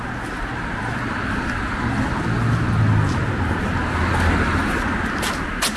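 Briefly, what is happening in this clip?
A vehicle passing.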